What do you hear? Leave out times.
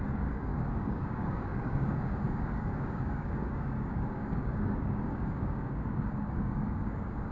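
Steady engine drone and tyre-on-road noise inside a car cruising on a highway, picked up by a dashcam microphone.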